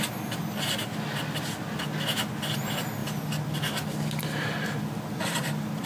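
Sharpie marker writing on paper: a faint, irregular run of short pen strokes as an equation is written out by hand.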